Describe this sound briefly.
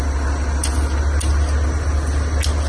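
Flaky crust of a baked bun crackling in sharp, irregular clicks, about eight in all, as it is torn apart by hand.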